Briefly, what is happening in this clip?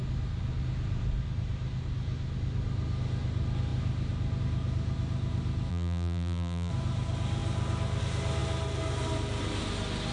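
Diesel-hauled train passing close with its horn sounding.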